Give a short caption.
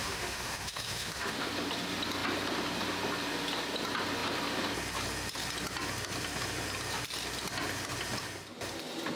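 Oil filter production machinery running: a steady, dense mechanical din with hissing.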